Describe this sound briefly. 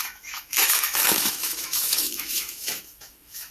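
Plastic shrink-wrap being torn off a deck of game cards and crinkled in the hands.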